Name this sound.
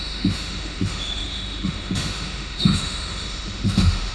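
basketball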